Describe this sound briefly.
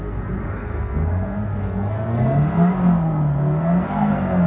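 Toyota Corolla sedan's engine revving as the car pulls slowly away.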